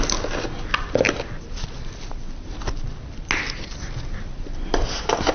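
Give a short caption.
Hands patting and rubbing dry seasoning onto a raw beef brisket in a disposable aluminium foil pan, the foil crinkling under the handling.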